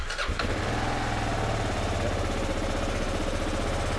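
Kawasaki KLR 650 single-cylinder four-stroke engine being started on the electric starter. It catches within the first second and then runs steadily. It is running on a CDI unit swapped in from a non-running bike, which shows that CDI is good.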